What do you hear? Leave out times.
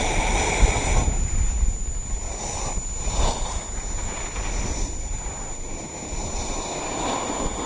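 Rushing wind buffeting the microphone of a camera skiing downhill, mixed with the hiss and scrape of skis sliding and turning on snow.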